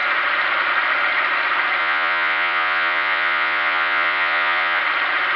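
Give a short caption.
Milling machine running steadily with its power feed driving the table along the X axis while the gear cutter takes a pass on a brass blank.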